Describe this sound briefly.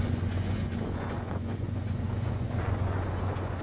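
Freight train passing.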